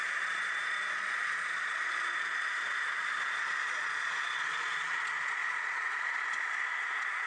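Model railway diesel locomotives running along the layout's track: a steady whirring hiss, with a faint high whine through the first half.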